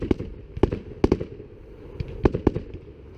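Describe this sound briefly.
Aerial firework shells bursting.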